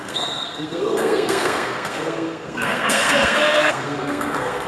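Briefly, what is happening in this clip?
Table tennis balls repeatedly clicking off paddles and the table tops, short sharp hits at an irregular pace, with voices in the hall.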